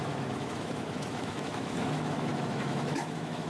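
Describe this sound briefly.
Air-ride suspension on a bagged 1958 VW Beetle.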